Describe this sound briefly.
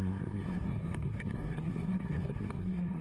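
Race car engine running hard on a dirt track, heard loud from inside the stripped, roll-caged cockpit. The revs rise and fall as the car is driven through the course.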